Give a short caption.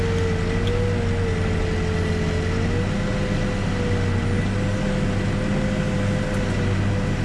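New Holland backhoe loader's diesel engine running steadily while digging, heard from inside the cab, with a steady low hum and a high whine that wavers slightly in pitch.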